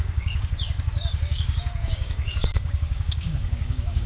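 Birds chirping, many short calls that sweep up and down in pitch, over a steady low rumble, with one sharp click a little past halfway.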